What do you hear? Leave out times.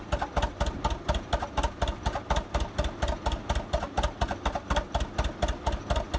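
Hart-Parr 18-36 tractor's two-cylinder horizontal engine idling with a steady, even beat of exhaust pulses. It is freshly tuned, with a new carburettor float and a magneto fix that cured carbon tracking in the distributor cap.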